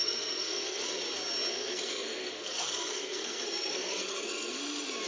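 Simulated diesel engine sound from an RC truck's Cross RC SK2 sound module, played through small temporary speakers and revving up and down with the throttle, with a thin whine gliding up and down above it. The owner finds it not throaty enough.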